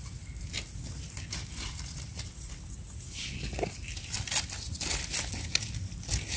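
Dry leaf litter and forest debris rustling and crackling in short, irregular bursts, busier about halfway through and again near the end.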